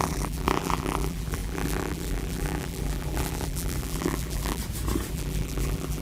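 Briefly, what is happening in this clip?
A six-week-old orange tabby kitten purring steadily and quietly close to the microphone, with soft rustling as his fur brushes against it.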